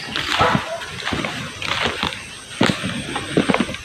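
Footsteps squelching and rustling over wet, muddy ground and weeds, with one sharp click about three seconds in.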